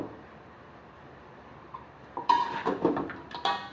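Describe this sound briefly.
Metal cooking utensils scraping and clanking against a wok while chicken pieces are stir-fried.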